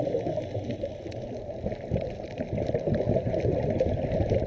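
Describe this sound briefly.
Underwater scuba breathing heard through a waterproof camera housing.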